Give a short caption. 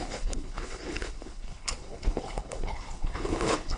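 Close-miked biting and chewing of soft ice balls coated in green barley powder.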